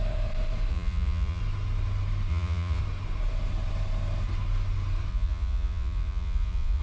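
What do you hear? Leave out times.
Datsun Bluebird 510's four-cylinder engine running steadily with a strong low rumble. A mid-pitched whine comes and goes several times.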